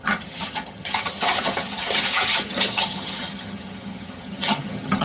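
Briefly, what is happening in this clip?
Patterned paper rustling and sliding on a plastic Envelope Punch Board as it is lined up, with sharp clacks of the board's punch cutting notches at the score lines.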